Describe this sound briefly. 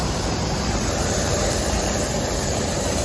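Cessna 208 Caravan's Pratt & Whitney PT6A turboprop and propeller droning steadily, heard from inside the cabin during landing, with a low hum underneath.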